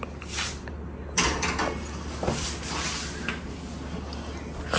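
Kitchen handling noises: a sharp knock about one and a half seconds in, then soft scrapes and light clatter and another knock near the end, over a steady low hum.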